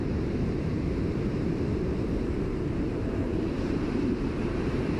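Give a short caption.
Wind rushing over the camera's microphone as a skydiver glides down under a parachute canopy.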